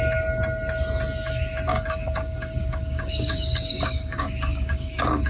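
Quick, even ticking from a Gustav Becker 'Mignon' miniature pendulum clock movement. The high, bell-like notes of its short chime rods linger from the last chime and fade away about four and a half seconds in. A single knock follows as the hands are turned by hand.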